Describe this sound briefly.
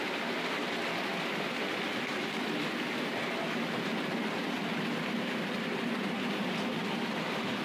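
OO gauge model trains running on the layout: a steady, even rattling hiss of small metal wheels on the track and the locomotives' motors, with a few faint clicks.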